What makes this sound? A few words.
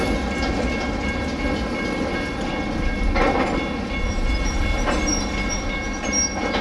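freight train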